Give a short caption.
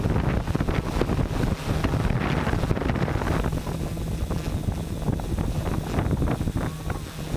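Multirotor drone's propellers whirring steadily, with heavy wind noise buffeting the microphone.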